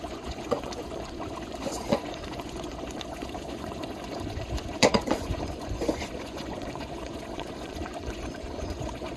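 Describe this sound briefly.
Chicken and broth simmering in a large metal cooking pot, a steady bubbling, with a few short sharp clinks and knocks scattered through it.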